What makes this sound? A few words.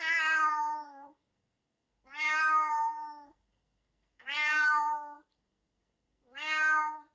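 cat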